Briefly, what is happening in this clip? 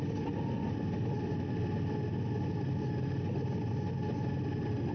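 Indian Scout Bobber's V-twin engine running at a steady cruise, its note holding nearly constant with only slight rises and falls in pitch.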